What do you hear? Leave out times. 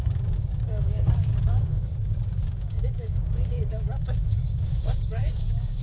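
Tour bus engine and road rumble heard from inside the passenger cabin, steady and loud, with people talking faintly.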